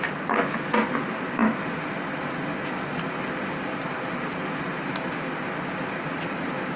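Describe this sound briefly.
A deck of tarot cards being shuffled by hand.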